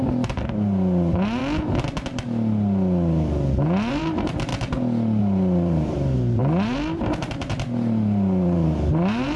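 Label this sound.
car exhaust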